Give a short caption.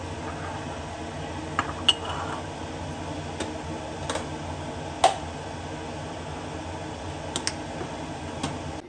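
Dishes and utensils clinking a handful of times over a steady background hum.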